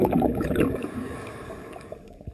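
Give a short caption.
Scuba regulator exhaust bubbles gurgling loudly underwater as a diver breathes out, in long stretches broken by a few short pauses between breaths.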